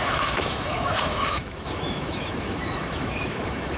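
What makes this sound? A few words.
insects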